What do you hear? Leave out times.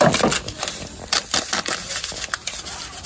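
Crinkling of a plastic spice packet being handled as powdered chicken masala is poured from it into a bowl.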